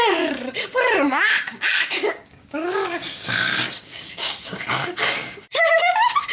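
Wordless vocal noises from a young girl: high squeals that slide down and back up in pitch, over and over, with a harsh rasping noise about three and a half seconds in.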